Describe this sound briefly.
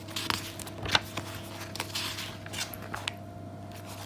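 Paper and card pages of a handmade junk journal being turned and handled, rustling and crinkling in irregular bursts with sharp little clicks.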